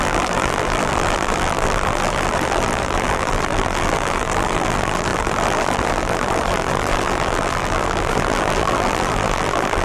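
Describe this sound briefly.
Steady downpour of rain during a storm: a continuous, even hiss of falling water that holds level throughout.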